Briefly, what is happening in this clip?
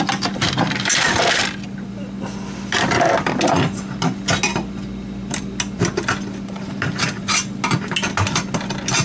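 A flathead steel screwdriver prying and scraping at a PlayStation 2's aluminium heat sink to work it loose: a run of sharp metal clicks and clinks.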